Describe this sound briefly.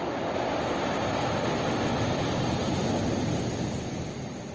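Storm surf breaking on a pebble beach.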